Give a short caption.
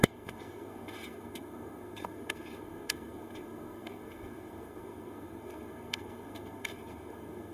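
Handling noise from a closed Agfa Billy Record folding camera turned in the hands.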